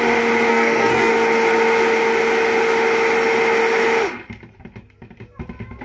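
Stick blender running steadily in soap batter, mixing activated charcoal into it, with a steady hum, then switched off about four seconds in. A few light knocks follow.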